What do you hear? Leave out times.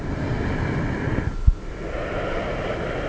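A woman's slow, deep breathing close to the microphone: two long breaths.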